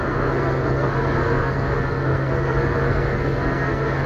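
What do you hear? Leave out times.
Steady road noise inside a moving car: a low engine hum under an even rush of tyres and wind.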